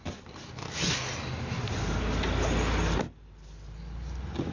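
Movement rustle and rumble, then a single sharp thump about three seconds in as a 2008 Chevrolet Avalanche's rear door is shut.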